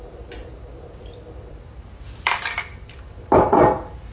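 Kitchenware clinking and knocking as it is handled on a counter: a few faint taps, then two short clattering bursts about two and a half and three and a half seconds in, the second the loudest.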